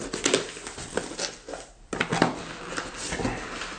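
Cardboard shipping box being opened by hand: flaps folding back and rubbing, with irregular scraping, rustling and a few sharp knocks of the cardboard.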